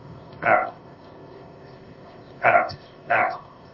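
A dog barking faintly: three short barks, one about a second in and two near the end, under a second apart.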